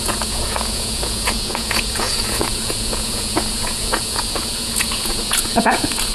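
Scattered soft, irregular clicks and smacks of chewing over a steady high drone of insects, with one brief voiced sound about five and a half seconds in.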